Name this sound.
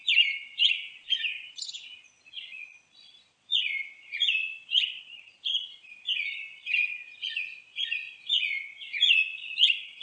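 bird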